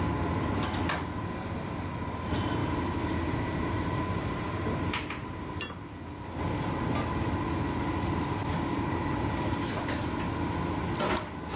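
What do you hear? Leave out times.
Steady rush of a commercial kitchen's high-flame gas burner, with a metal ladle now and then knocking and scraping in a heavy frying pan.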